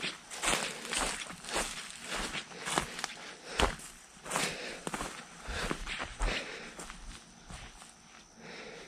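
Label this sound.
footsteps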